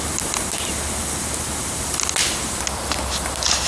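Wood campfire of freshly stacked sticks crackling: scattered sharp pops and snaps, a few a second, the loudest about two and a half seconds in.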